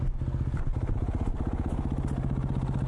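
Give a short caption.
Dirt bike engine running at low revs as the bike picks its way over rocky ground, the pitch wavering gently with small throttle changes.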